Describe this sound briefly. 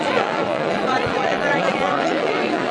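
Crowd chatter: many people talking at once in pairs and small groups, a steady, dense hubbub of overlapping voices.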